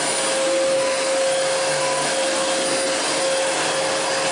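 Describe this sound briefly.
Fantom upright vacuum cleaner running steadily with a constant high whine, passing over carpet to pick up spilled cat litter.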